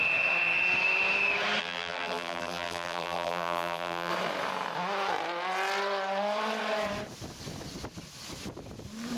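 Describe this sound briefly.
Rally car engines revving hard as the cars pass one after another, pitch climbing and dropping again through gear changes and lifts.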